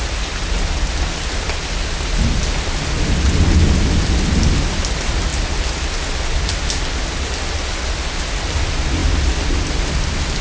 Orzechowa, Gostyń, Polska - Summer Rain and Thunder
This is a recording of rain with thunder made in the backyard garden in the evening. Usi Pro microphones were used in AB position on a Rode Stereo Bar with Sound Devices MixPre-6-II.
województwo wielkopolskie, Polska, July 2021